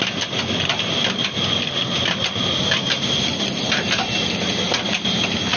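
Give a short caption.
Old black Ruston Hornsby-type stationary diesel engine running.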